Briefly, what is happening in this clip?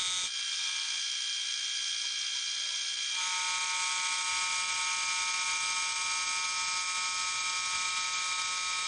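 Benchtop milling machine face-milling a steel bar in a vise: a steady, high-pitched machining whine from the spinning cutter and spindle.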